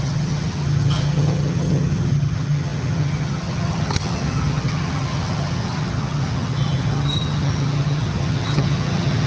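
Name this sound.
traffic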